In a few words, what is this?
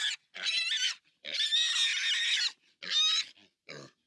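geese and pigs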